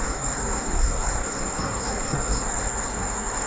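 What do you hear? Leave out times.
Insects trilling steadily and high-pitched.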